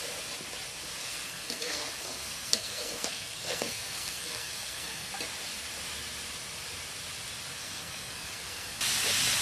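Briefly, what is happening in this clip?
Small shrimp sizzling in hot oil and spice paste in an iron kadai, stirred with a spatula that scrapes across the pan.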